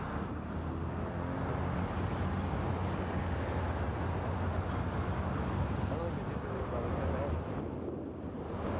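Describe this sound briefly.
Road traffic passing on a busy street, a steady rumble of car engines and tyres.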